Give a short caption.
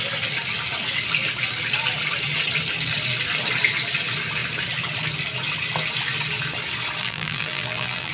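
Green-masala-coated fish pieces frying in hot oil in a kadai: a steady sizzle with fine crackling throughout.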